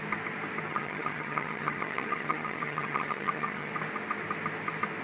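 Small screws being driven into a Traxxas Slash 4x4's front shock tower with a hand driver: faint, irregular light ticks, several a second, over a steady low hum.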